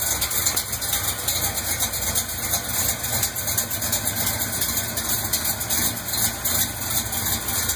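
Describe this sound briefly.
Car engine idling steadily with a low, even rumble.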